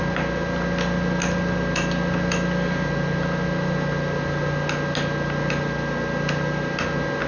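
Irregular light metallic clicks and taps from a machine vise on a milling-machine table being worked with a hex key and lined up against a flat aluminum plate, over a steady low hum.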